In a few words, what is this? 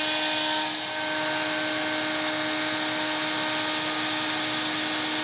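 power tool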